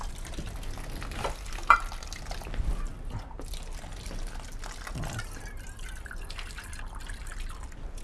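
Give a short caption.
Water running from bamboo spouts into a stone shrine purification basin (temizuya), a steady splashing trickle, with a few light knocks.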